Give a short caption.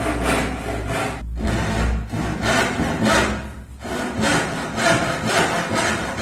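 Tenon saw cutting across a wooden strip by hand, in quick, even back-and-forth strokes. The strokes break off briefly a few times.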